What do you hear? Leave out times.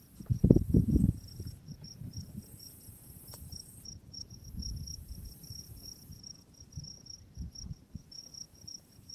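An insect trilling steadily in rapid, even pulses.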